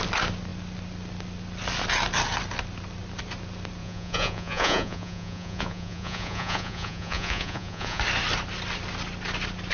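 Paper being torn and rustled by hand in short bursts a few seconds apart, with a couple of sharper snaps, over a faint steady hum.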